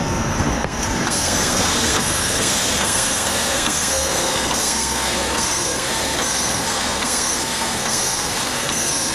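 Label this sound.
steam locomotive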